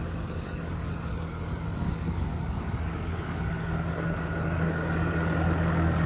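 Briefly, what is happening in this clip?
Deutz-Fahr Agrotron 6180 tractor's six-cylinder diesel engine idling steadily, with a faint whine running above the engine's hum.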